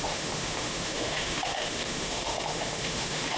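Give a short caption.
American Staffordshire Terrier puppy eating crumbs off a person's lap: faint, irregular chewing and crunching with small mouth clicks.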